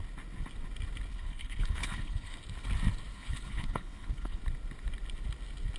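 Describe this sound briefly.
Kickbike rolling over a gravel road: tyres crunching and rumbling on the loose gravel, with scattered short clicks and knocks from the bike and stones, and wind buffeting the microphone.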